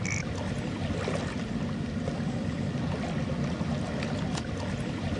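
Small waves lapping gently at a reservoir's concrete bank, a steady low wash of water.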